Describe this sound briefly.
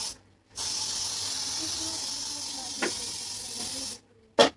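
Aerosol hairspray, L'Oréal Elnett, spraying onto hair.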